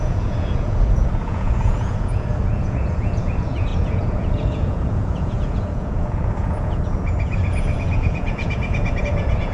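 Wild birds calling, with scattered short high chirps, then a long, even, rapid trill that lasts about three seconds near the end. Under it runs a steady low rumble.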